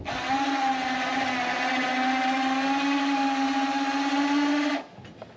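Electric winch motor running under load with a steady whine for about five seconds, starting and stopping abruptly, as it drags a car by its line.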